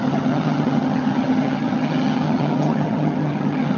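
Jetboat engine running steadily, a constant low drone with a broad rush over it.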